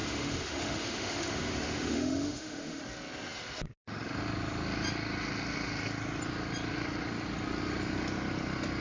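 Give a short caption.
Off-road buggy's engine running steadily under way on a rough dirt track, a continuous drone with small rattles and clicks.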